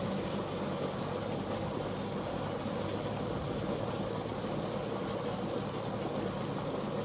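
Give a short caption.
Steady rush of water flowing and tumbling down a small drop in a channel, unbroken throughout.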